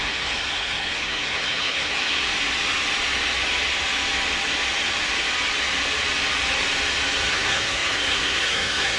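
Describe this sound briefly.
A Korky fill valve in a 1960s American Standard Glenwall toilet tank hissing steadily as water refills the tank after a flush.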